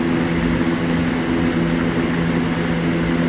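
Triumph TR7 two-speed windscreen wiper motor running at its low speed, a steady electric hum.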